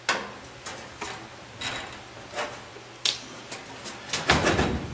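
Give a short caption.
Irregular clicks, scrapes and knocks of a quarter-inch nut driver backing screws out of a sheet-metal furnace access panel.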